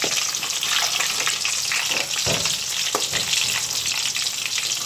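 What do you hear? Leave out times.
Batter-coated stuffed green chillies deep-frying in hot oil in a metal kadai, a steady crackling sizzle. A slotted spoon and tongs turn them so both sides go crisp, with scattered light taps and scrapes of the utensils against the pan.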